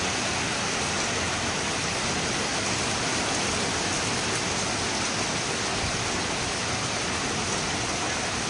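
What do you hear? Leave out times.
Heavy rain coming down hard, a steady even hiss of downpour.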